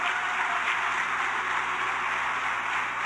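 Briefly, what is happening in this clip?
Congregation applauding.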